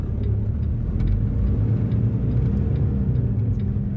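Semi truck's diesel engine pulling away to make a turn, heard from inside the cab, getting a little louder about half a second in and holding steady.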